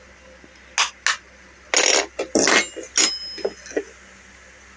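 Plastic shell of a USB mobile charger adapter being prised open by hand: two sharp clicks about a second in, then a run of clicks and clatters as the casing comes apart.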